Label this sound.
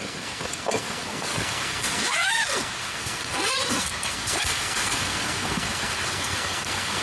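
dog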